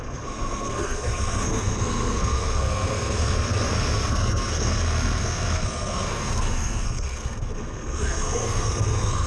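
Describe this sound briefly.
Traxxas Slash RC truck heard from a camera mounted on it: its electric motor and gears whine up and down in pitch as it speeds up and slows down again and again, over heavy rumble from the tyres on rough asphalt.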